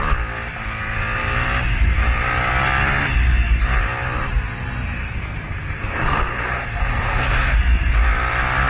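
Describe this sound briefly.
Motorcycle engine running under way.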